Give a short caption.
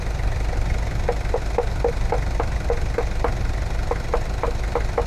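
Kia K3000's diesel engine idling steadily with its oil filler cap being taken off for a blow-by check, which it passes.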